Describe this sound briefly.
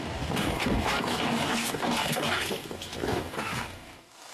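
A car's engine running at idle while its tyre rolls slowly over small objects and crushes them, with crackling, popping and clicking. There are several short takes, each fading out briefly.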